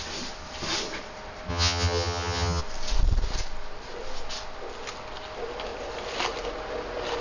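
Rustling and crinkling of shredded paper filler being stuffed into a gift basket under a plush teddy bear, with a few low handling thumps about three seconds in.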